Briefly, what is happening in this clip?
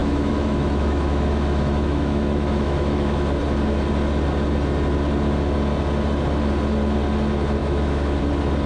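Single-engine light aircraft's piston engine and propeller running steadily at takeoff power, heard from inside the cockpit.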